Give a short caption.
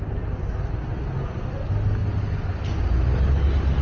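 City street traffic.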